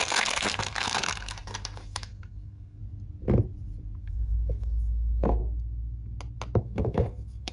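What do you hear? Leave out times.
Plastic soap-bar wrapper being crinkled and torn open by hand, in three long stretches of crackling and tearing.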